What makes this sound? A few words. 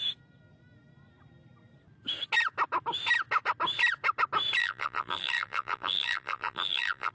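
grey francolin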